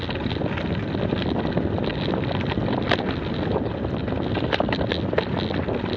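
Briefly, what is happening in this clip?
Wind buffeting an action camera's microphone on a moving bicycle, with steady tyre rumble on a rough lane surface and frequent clusters of rattling clicks as the bike goes over bumps.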